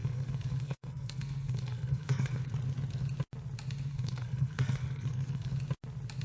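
A steady low rumble with a noisy haze above it, broken by three brief silences about a second, three and a half seconds and six seconds in.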